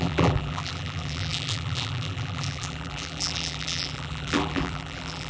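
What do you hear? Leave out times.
A few soft knocks, scratches and rustles as a juvenile vervet monkey moves about and reaches for food in its pet carrier, over a steady low hum.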